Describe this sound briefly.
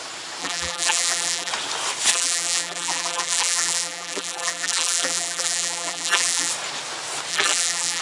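Hand scythe mowing grass.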